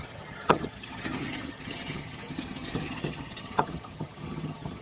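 Two sharp clicks, about a second in and near four seconds, from a screwdriver prying at the metal retaining clip on the lower end fitting of a hatch gas strut, with a few fainter ticks between.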